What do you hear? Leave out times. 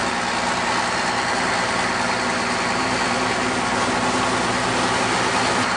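Boat motor running steadily under way, over a constant rushing noise.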